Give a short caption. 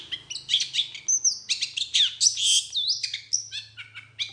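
Long-tailed shrike (cendet) singing at full tilt: a fast, unbroken jumble of sharp chirps, trills and whistled notes.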